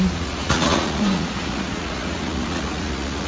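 Indoor room tone: a steady low hum, with a brief voice at the start and two short scuffing noises, about half a second in and near the end.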